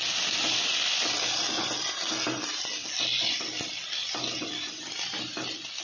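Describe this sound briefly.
Sliced onions sizzling in hot oil in a nonstick pan while a wooden spatula stirs them.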